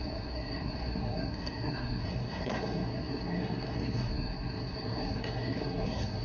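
A single sharp smack of a pitched baseball into the catcher's mitt about two and a half seconds in, with a fainter click a few seconds later. Crickets chirr steadily throughout.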